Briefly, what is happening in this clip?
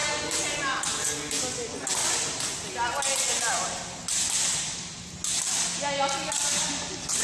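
Irregular sharp slaps and thuds on a hardwood gym floor: long jump ropes hitting the floor and feet landing. Children's voices chatter throughout, and everything echoes in the large gym.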